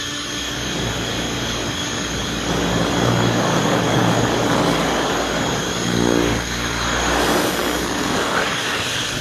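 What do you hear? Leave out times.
Radio-controlled helicopter's motor and rotor heard from its onboard camera: a steady machine whine made of several fixed tones. It grows louder and rougher.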